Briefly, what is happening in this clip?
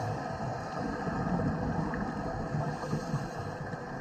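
Underwater ambient noise picked up by the camera.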